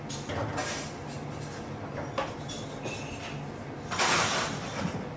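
Commercial kitchen background: a steady low hum with scattered light clinks and knocks of utensils and dishes, and a brief, loud, noisy clatter about four seconds in.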